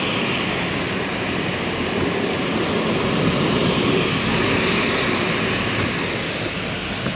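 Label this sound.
car tyres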